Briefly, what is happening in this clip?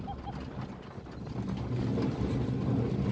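Roller coaster train being hauled up a lift hill, with the lift drive running as a steady low mechanical drone.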